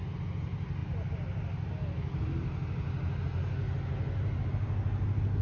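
Chevrolet C8 Corvette V8 idling steadily with a deep, even low rumble.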